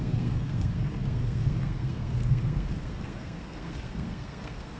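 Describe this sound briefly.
Rolling thunder over steady rain.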